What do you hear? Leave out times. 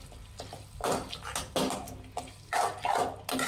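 Metal spatula scraping and knocking against a metal kadai while stirring thick mutton masala.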